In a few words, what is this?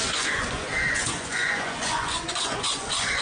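fish scaling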